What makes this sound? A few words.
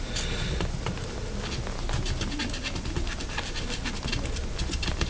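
hot air station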